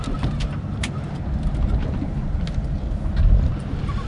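Low, steady rumble of a boat's engine and wind on deck, with scattered sharp clicks; the strongest click comes near the end.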